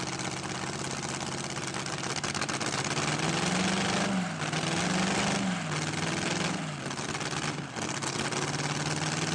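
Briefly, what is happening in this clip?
Streamliner C-16's inline sixteen-cylinder engine, built from two Buick straight-eights joined end to end and exhausting through short side stubs, idling with the car standing still. It is revved several times in quick blips and two longer held revs.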